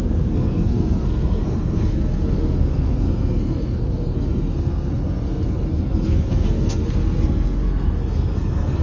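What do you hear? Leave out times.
Steady low rumble of road and engine noise heard from inside a moving car's cabin.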